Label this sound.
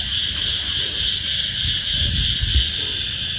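insects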